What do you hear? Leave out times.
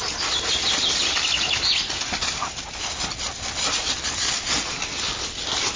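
Dry fallen leaves rustling and crackling under paws and feet, in many small quick crackles, as two German Shepherds scuffle and run over them.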